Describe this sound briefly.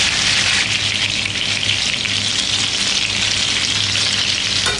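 Tuna-stuffed eggplant halves sizzling as they shallow-fry in hot oil in a nonstick pan.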